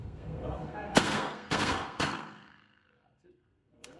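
HK MP5 9mm submachine gun firing on three-round burst: three loud reports about half a second apart, starting about a second in, with echo off the range walls. The firing stops short in a malfunction, which the shooter puts down to a bad, worn magazine.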